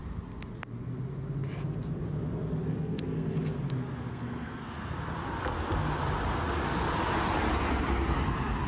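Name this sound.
car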